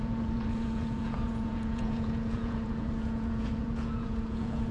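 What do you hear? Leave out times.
The Whitby swing bridge's drive motor humming steadily at one pitch over a low rumble as the bridge swings closed.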